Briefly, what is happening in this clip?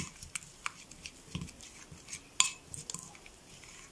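A small spoon stirring and scraping a thick, creamy paste in a bowl: faint, irregular soft clicks and scrapes against the bowl's sides.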